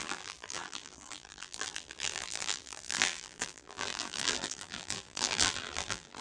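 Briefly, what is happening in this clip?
Packaging being handled and crinkled during the unboxing of a graphics card.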